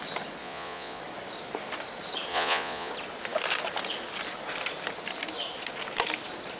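Small birds chirping over and over in short, high calls, with a few sharp clicks, the loudest about five and a half seconds in.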